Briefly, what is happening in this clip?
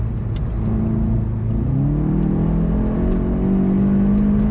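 VW Golf 7 GTI TCR's turbocharged 2.0-litre four-cylinder engine heard from inside the cabin.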